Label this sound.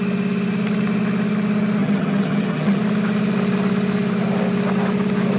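snowcat engine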